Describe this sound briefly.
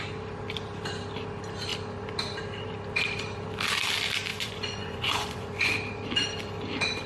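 Crisp Indonesian kerupuk cracker being bitten and chewed.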